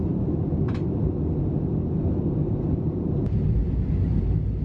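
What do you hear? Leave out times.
Steady drone of an airliner cabin in flight, the engines and airflow heard from inside at a window seat.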